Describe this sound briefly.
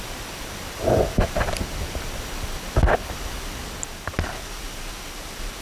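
Muffled sound through a GoPro held underwater: a low rumble of water on the camera housing, with scattered knocks and clicks as it is handled and bumped.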